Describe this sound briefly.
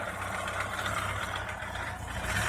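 Opel Astra F's 1.4 C14SE petrol engine idling with a loud rushing noise, rattling and knocks. The noise comes from a damaged coolant (water) pump, which was later replaced.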